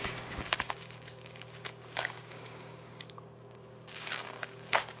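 Movement and handling noise: rustling with scattered light knocks and steps over a faint steady hum, with sharper clicks about a second in, a little after two seconds, and near the end.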